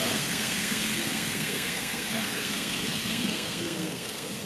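N-gauge model train running past on the layout track: a steady hiss that fades slowly as it moves on, with faint voices underneath.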